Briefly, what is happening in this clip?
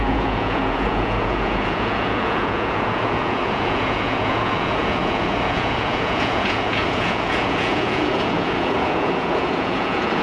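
A diesel locomotive hauling a freight train of tank wagons passes close by at speed.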